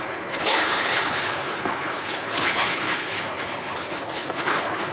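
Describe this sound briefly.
Tennis balls struck by rackets and bouncing on a clay court during play: a series of sharp knocks.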